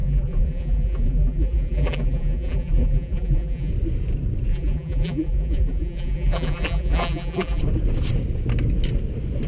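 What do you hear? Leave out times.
Pickup truck being started: a steady warning chime comes on.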